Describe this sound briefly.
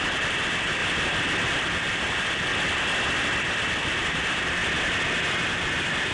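Shark 450 radio-controlled model helicopter's motor and rotor heard from its own onboard camera: a loud, steady high whine over a rushing noise, holding almost the same pitch throughout.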